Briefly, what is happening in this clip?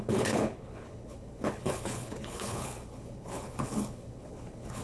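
Cardboard shipping box being cut open and rummaged, with scrapes, rustles and knocks as a heavy cast-iron weight plate is pulled out.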